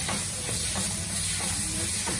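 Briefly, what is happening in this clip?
Metal griddle scrapers clacking and scraping on a flat-top steel griddle as chicken shawarma filling is chopped and turned, over a steady sizzle of frying.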